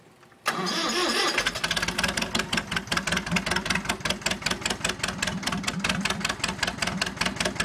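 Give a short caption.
International Harvester 584 tractor's diesel engine being cold-started. The starter cranks it in three bursts.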